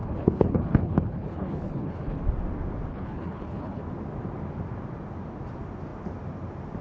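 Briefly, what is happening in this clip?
Aerial firework shells bursting, heard from about 2.5 km away.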